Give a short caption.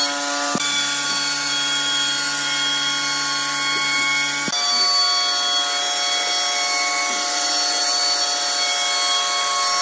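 Handheld electric router running steadily with a high whine as its bit cuts into a wooden tabletop.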